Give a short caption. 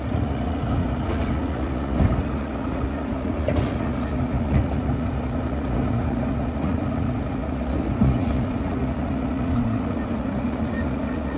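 Mack LR garbage truck's diesel engine running as the truck pulls up and sits at the curb, with several sharp air-brake hisses.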